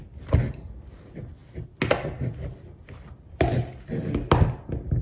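A hand kneading crumbled cake with cocoa spread in a plastic bowl: faint rustling and squishing of the crumbs, with about five sharp knocks as the hand presses against the bowl.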